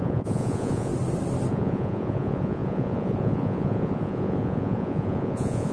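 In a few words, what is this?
spray gun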